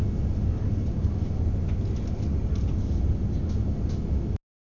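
Steady low drone of an airliner cabin in flight: engine and air noise heard from inside the plane. It cuts off abruptly near the end.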